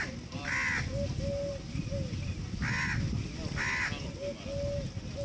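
A crow cawing four times, in two pairs about a second apart, with faint short whistled notes between the caws.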